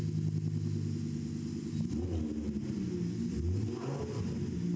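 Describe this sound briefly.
Lamborghini Huracan's V10 running through a Fi Exhaust catless-header valvetronic system and being revved, rising and falling in pitch.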